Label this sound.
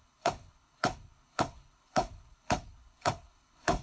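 frame drum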